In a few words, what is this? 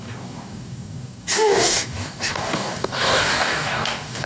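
gasp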